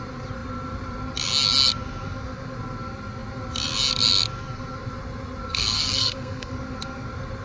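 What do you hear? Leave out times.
Steady low rumble of wind and sea water on a kayak-mounted camera microphone, under a faint steady hum. Five short hissing bursts cut through it.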